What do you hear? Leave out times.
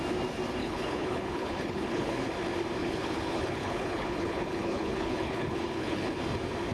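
A Class 66 diesel freight train roaring through at speed: a long rake of flat wagons loaded with concrete sleepers rumbling and clattering steadily past.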